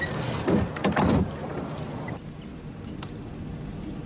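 A casement window being pulled shut: two short, loud swishing knocks about half a second apart, about a second in.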